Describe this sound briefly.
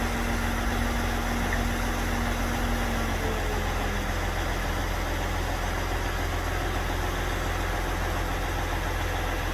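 Heavy truck engine idling steadily.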